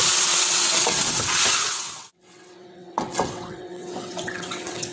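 Chicken sizzling in an aluminium cooking pot as it is stirred with a wooden spoon; the sizzle cuts off suddenly about two seconds in. A couple of light knocks of the wooden spoon against the pot follow, then faint stirring.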